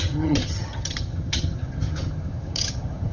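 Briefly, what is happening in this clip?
Torque wrench ratcheting on cylinder head bolts: many sharp, irregular clicks as the bolts are brought up to 39 newton-metres in the tightening sequence.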